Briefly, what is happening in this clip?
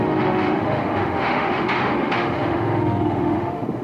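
Motorcycle running at low speed over the steel deck plates of a suspension bridge, the plates rattling and clanking under the wheels.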